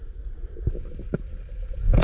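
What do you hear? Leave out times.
Underwater sound from a free diver's camera: a steady low rumble of moving water.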